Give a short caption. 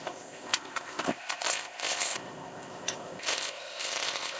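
Hand chisel paring the edges of a hardwood bowtie key.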